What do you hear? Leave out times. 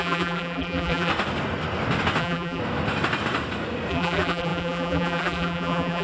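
Double-stack intermodal freight train's well cars rolling past.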